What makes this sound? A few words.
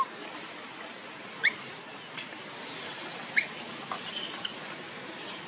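monkey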